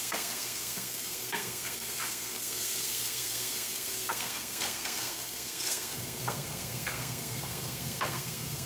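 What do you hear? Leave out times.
Pasta sauce sizzling in a frying pan while a spoon stirs it.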